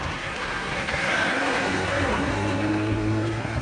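Volkswagen sedan driving past on a slushy, snow-covered street: engine running with tyre noise through the slush, growing a little louder about a second in.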